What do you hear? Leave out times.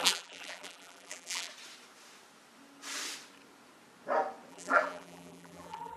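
Long-haired domestic cats meowing.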